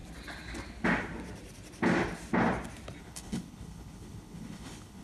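Oil pastel stroked across sketchbook paper: three short strokes, one about a second in and two more in quick succession around two seconds in.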